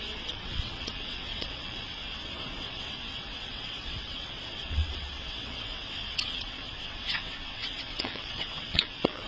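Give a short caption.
Wet mouth noises from lips and tongue.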